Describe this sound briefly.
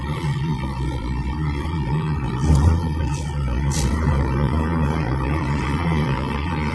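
A car's engine and road noise heard from inside the cabin while driving slowly.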